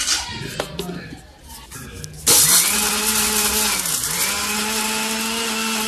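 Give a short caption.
A few knocks as the stainless steel jar is set on an Indian mixer grinder.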